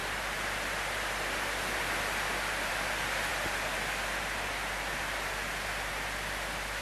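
Heavy rain falling on the roof, a steady hiss with no let-up.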